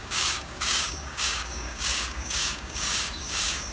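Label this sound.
spray bottle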